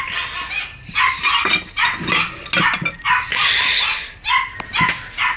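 Short animal calls, like yips and whines, come irregularly throughout, with a few sharp clicks among them.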